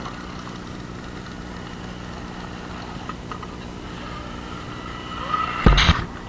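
Scale RC rock crawler's electric motor and gears whining faintly as it creeps over rock. It is broken by a loud sharp knock about five and a half seconds in and a second one just before the end.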